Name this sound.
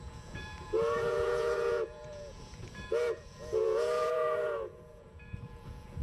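steam locomotive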